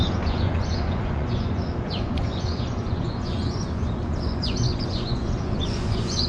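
Small birds chirping, many short quick chirps overlapping throughout, over a steady low background noise.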